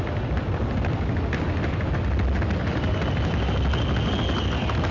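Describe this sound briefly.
Hoofbeats of a Colombian Paso Fino colt moving at its gait, a loud, rapid, even rattle of footfalls over a heavy low boom.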